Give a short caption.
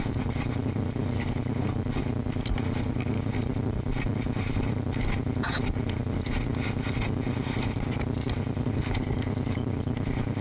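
Steady low rumbling noise from a moving action camera's microphone, broken by a few sharp knocks.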